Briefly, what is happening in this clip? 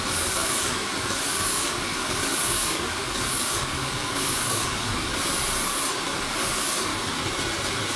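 Handheld hair dryer blowing steadily at the hair.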